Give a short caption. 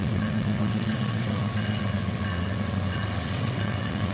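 BNSF diesel freight locomotives approaching and passing at close range: a steady engine drone that grows louder as the units go by, with wheel and rail noise over it.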